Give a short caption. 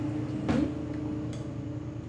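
A spoon stirring thick sweet potato cake batter in a glass bowl.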